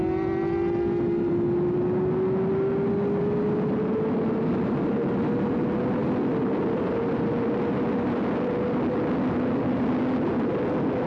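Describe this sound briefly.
600cc racing motorcycle engine heard on board at high revs under heavy wind rush.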